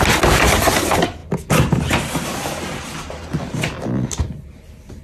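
Crinkling and rustling of a courier delivery bag being pulled open, with scattered taps and knocks as a cardboard box is slid out and handled. It is loudest in the first second or so and thins to a few rustles by about four and a half seconds in.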